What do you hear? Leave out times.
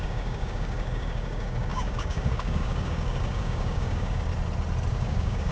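Royal Enfield Continental GT 650's 648 cc parallel-twin, running a Code 6 stage tune, idling with a steady low throb at walking pace in stop-go traffic.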